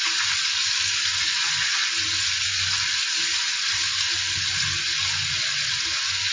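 Marinated hilsa steaks frying in hot mustard oil in an iron kadai: a steady sizzle as the pieces are turned over with a metal spatula.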